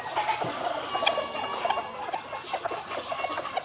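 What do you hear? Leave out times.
Gamecocks crowing from several spots around the yard, with clucking between.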